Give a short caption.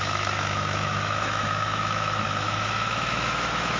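Ford 4600 tractor engine running steadily under load, pulling a heavily loaded sugarcane trolley.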